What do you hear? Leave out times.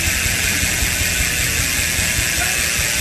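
SRAM X9 rear hub's freehub ratchet buzzing steadily as the wheel spins, a fast, even run of pawl clicks. A steady low hum sits underneath.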